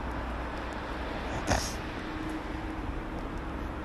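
Steady low rumble of outdoor city background noise, with one short knock a little under two seconds in.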